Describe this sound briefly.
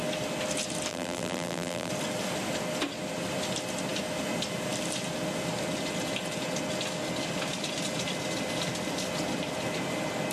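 Wirtgen W220 cold milling machine grinding off an asphalt layer: a loud, steady machine drone with a constant whine, full of the crunching clatter of broken asphalt as the milled material is conveyed into a tipper truck.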